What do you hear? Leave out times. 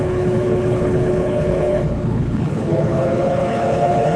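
Steam whistle of the Paleo Express's C58 steam locomotive, heard from inside a passenger coach.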